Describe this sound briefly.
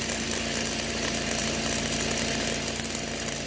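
Arc welding on a steel column: the arc crackles and sizzles steadily.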